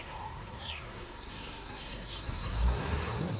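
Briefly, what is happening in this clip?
A bus engine runs and gradually fades as the bus drives away.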